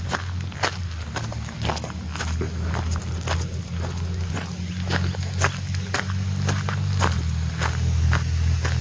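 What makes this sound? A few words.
footsteps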